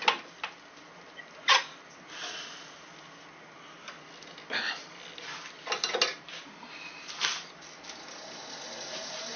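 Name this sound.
wood lathe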